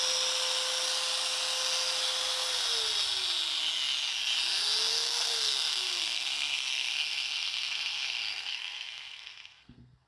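Bosch 4-inch angle grinder running free at high speed on a test after repair of its field coil, working normally. Its steady whine falls away and rises again midway, then the motor winds down and stops about nine seconds in.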